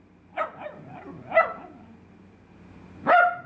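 Italian Greyhound barking on command, three short, high barks: a softer one about half a second in, then two louder ones, the last and loudest about three seconds in.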